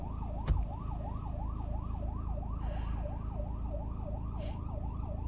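Emergency vehicle siren in a fast yelp, its pitch sweeping up and down about three times a second, heard from inside a car over a steady low rumble of traffic. A single short knock about half a second in.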